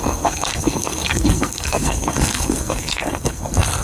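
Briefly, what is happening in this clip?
Close-miked eating: a person biting and chewing mouthfuls of rice and brinjal curry eaten by hand, with many small clicks and crunches, and fingers mixing rice on a steel plate.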